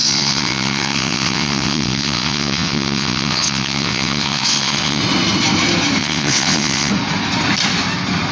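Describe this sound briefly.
Slow-moving freight cars of a short Oil Creek & Titusville freight train rolling past, with a steady rumble and scattered clicks from the wheels on the track. Several brief high-pitched wheel squeals are heard.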